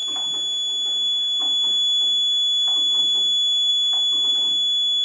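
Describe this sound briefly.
The emergency alarm buzzer of a women's safety device sounding one continuous high-pitched tone: the alarm is on after the panic switch button has been pressed.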